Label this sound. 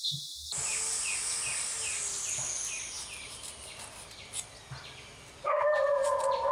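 bird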